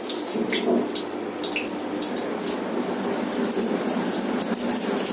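Dried red chillies and panch phoron (five-spice seeds) sizzling steadily in hot mustard oil in a kadai, with a few small crackles, as the tempering is made.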